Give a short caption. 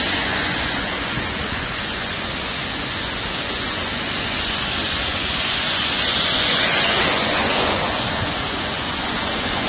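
Busy city street in the rain.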